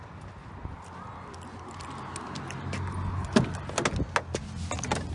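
Keys jingling and a quick run of clicks and knocks as someone opens a pickup truck's door and climbs into the cab, over a steady low hum. The clicks and knocks bunch together from about three and a half to five seconds in.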